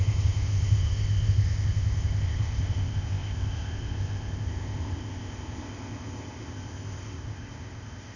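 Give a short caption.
CN diesel-electric freight locomotive passing close by.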